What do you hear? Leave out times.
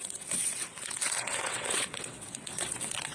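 Clear plastic film crinkling and tearing as it is handled around a tool's handle.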